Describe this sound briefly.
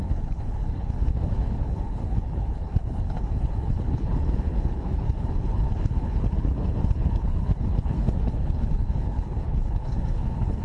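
Airflow rushing over the microphone of a camera mounted on a hang glider's wing in flight.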